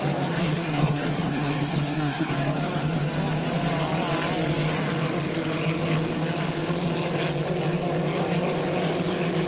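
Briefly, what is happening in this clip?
Several 2.5-litre class racing hydroplanes running flat out together: a loud, steady engine drone over a hiss.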